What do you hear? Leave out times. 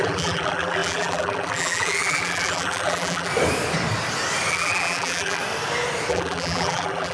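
Several electric RC off-road race cars lapping a track: high motor whines that rise and fall over and over as they accelerate and brake, over a steady hiss of tyres on the floor. There are a few short knocks, and the hall adds echo.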